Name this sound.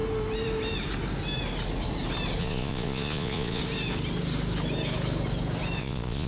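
bird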